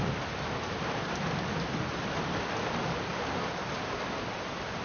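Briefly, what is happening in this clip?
Mountain creek running over rocks and small cascades, a steady rush of water.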